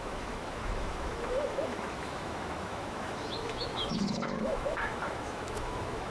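A bird gives a faint, low, short call about one and a half seconds in. A louder dull rustle of handling follows midway, and a single sharp click near the end, the concave bonsai cutter snipping through a branch.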